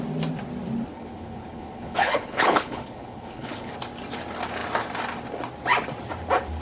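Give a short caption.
Handling sounds of a fabric backpack being packed: scattered rustles, light knocks and zipper pulls as a charging cable and other items go in, with a faint steady hum underneath.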